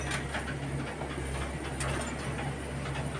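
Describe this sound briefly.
Excavator's diesel engine running under load inside the cab as the machine tracks along a muddy road, with frequent metallic clanks and knocks over the steady drone.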